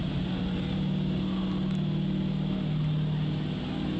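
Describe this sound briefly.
Ford Super Duty pickup's engine running hard and steady under full load as it drags a weight-transfer pulling sled, a loud low drone held at one pitch.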